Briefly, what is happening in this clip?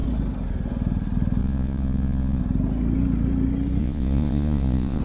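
Motorcycle engine running while riding.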